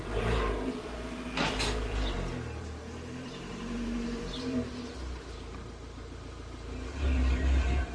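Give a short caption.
Abarth 595's 1.4-litre turbocharged four-cylinder engine running as the car creeps forward at low speed, with several short low swells of throttle. A few sharp clicks sound in between.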